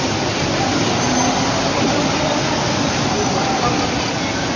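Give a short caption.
Steady rumble of heavy, slow-moving city traffic.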